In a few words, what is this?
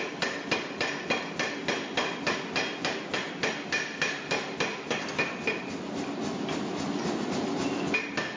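forging hammer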